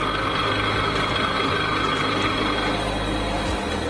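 Bench drill press running, its twist drill cutting a hole through a thick steel plate: a steady motor hum with a high, even cutting whine.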